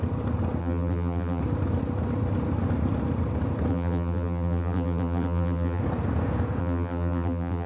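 Loud, steady running of a nearby vehicle's straight-through exhaust, with no muffler, heard from a motorcycle in traffic.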